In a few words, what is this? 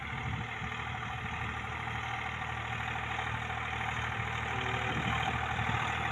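tractor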